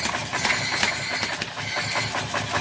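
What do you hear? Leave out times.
A 50 kg mechanical power hammer running, its ram striking hot axe-head steel on the anvil in rapid, steady blows.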